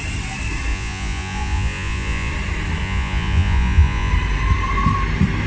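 Northern Class 323 electric multiple unit pulling out of the station, its traction motors giving a whine that slowly rises in pitch as it gathers speed, over a steady low rumble of wheels on rail. A few low thumps come in the second half.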